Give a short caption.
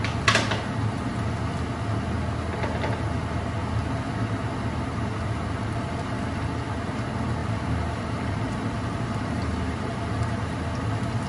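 Steady hum and hiss of a kitchen stovetop, with minced garlic cooking in olive oil in a frying pan.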